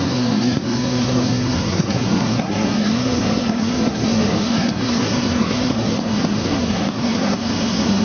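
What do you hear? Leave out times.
Motor cargo tricycle's motorcycle-type engine running steadily as the laden tricycle drives off across rough ground.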